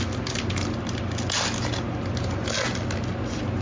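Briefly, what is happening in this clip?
Foil football card pack wrapper being handled and torn open: a few short crinkling rips.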